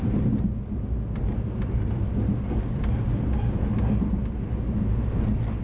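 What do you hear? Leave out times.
Inside a sealed air-conditioned passenger coach running at about 90 km/h, the wheels on the rails make a steady low rumble with repeated clicks from rail joints.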